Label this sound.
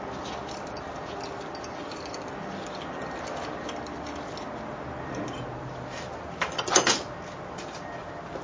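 air blow gun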